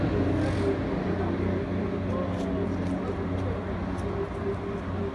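An engine running steadily, a low even hum, with faint voices in the background.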